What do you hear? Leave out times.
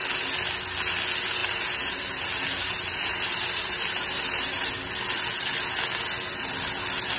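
Gasless MIG welder arc welding a 90-degree corner joint in 1 mm steel.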